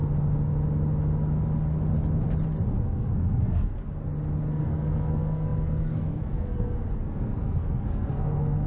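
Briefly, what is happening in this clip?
BMW Z4 35i's N54 twin-turbo straight-six heard from inside the cabin on the road.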